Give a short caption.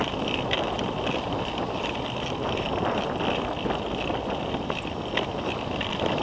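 Bicycle being ridden along city pavement, heard from a camera on the bike: steady rolling noise with frequent small rattles and clicks.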